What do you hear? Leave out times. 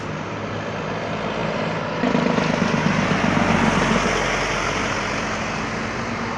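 Road traffic going round a roundabout, cars passing steadily.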